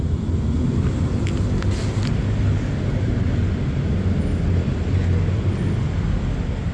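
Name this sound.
car engine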